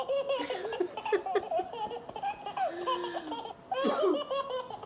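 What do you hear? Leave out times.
A woman laughing hard in high-pitched, broken runs of laughter.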